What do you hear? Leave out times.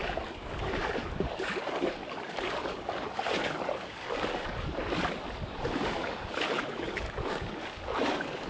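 Shallow surf sloshing and splashing around a wading angler, with wind buffeting the microphone.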